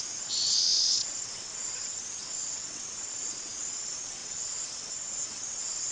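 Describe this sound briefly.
A steady high-pitched chorus of small calling animals, fast and pulsing.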